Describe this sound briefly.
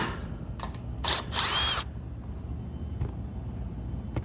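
Cordless impact driver with a nut-driver bit running the screws on a package unit's sheet-metal access panel.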